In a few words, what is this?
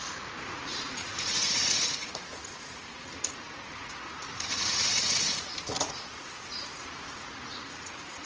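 sewing machine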